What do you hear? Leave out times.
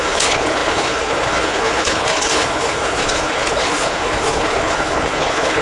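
A plastic snack-style pouch crinkling in the hand as shredded coconut is shaken out of it onto a salad, a handful of short crackles over a steady fan-like hum.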